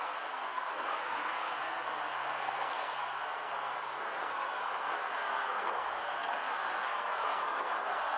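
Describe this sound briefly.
Steady road and traffic noise heard from the open rear of a moving fire engine, with a faint low engine hum underneath.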